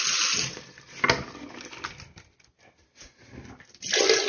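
Tap water running into a sink as a plastic printer toner waste bin is filled and rinsed under it; the flow stops less than a second in, leaving small splashes and knocks of the wet bin being handled. Near the end a loud rush of water starts in a toilet bowl.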